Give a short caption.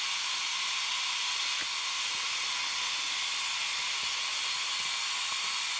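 Steady hiss of steam escaping from a Rogers-built steam locomotive standing under steam.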